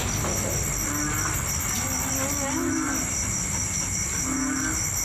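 Night insects chirping in a fast, even pulse, with short low calls about every second and a half.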